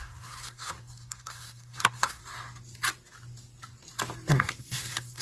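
Small scissors snipping through a sheet of patterned paper, a few sharp separate cuts with the paper rustling as it is handled between them.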